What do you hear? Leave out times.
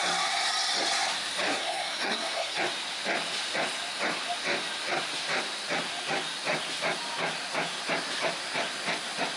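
LMS Black Five steam locomotive pulling away.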